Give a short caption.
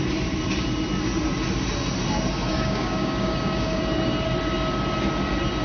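Steady rushing drone of jet aircraft noise on an airport apron, with faint steady whining tones over it.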